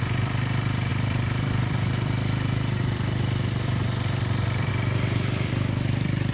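ATV (quad bike) engine running at a steady pace while riding, a constant low drone with no change in pitch.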